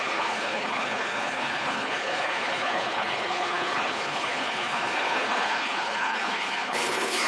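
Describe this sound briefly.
DeWalt table saw running steadily while ripping mahogany, its tone wavering slightly as the wood is fed through.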